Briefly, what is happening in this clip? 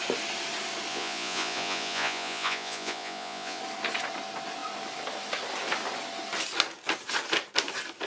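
HP LaserJet P1102w laser printer running a print job with a steady whine, its fuser freshly fitted with a new sleeve, pressure roller and heating element.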